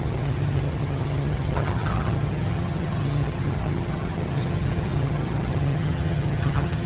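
Steady low drone of a running engine or motor, with two short higher-pitched scraping sounds over it, about two seconds in and near the end.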